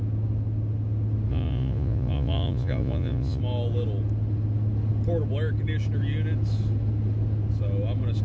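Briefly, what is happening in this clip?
Steady low drone of a semi truck's engine and road noise heard from inside the cab, with a man talking over it.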